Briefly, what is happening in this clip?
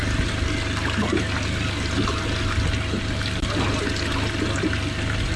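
Water lapping and trickling against a small boat's hull over the steady hum of an idling outboard motor.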